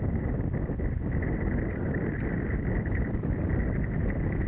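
Wind buffeting the microphone, a loud uneven low rumble, with a steady high-pitched whine running underneath.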